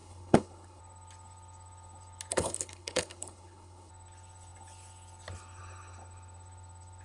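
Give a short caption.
Handling of a metal tobacco tin and a pipe while opening the tin and filling the pipe.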